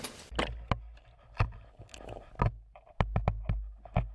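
About ten irregular sharp knocks and taps over a low rumble, coming faster near the end.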